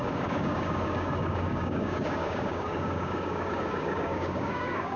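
Ship's engine running with a steady drone and hum, mixed with wind noise on the microphone. Near the end a tone begins to rise in pitch, like the start of a siren or alarm.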